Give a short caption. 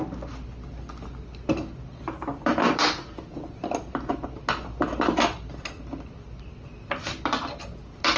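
Wooden blocks and a metal C-clamp clacking and knocking against the table saw's metal table and blade as the clamp is fitted over the blocks and screwed tight to hold the blade. The knocks are irregular, some in quick clusters.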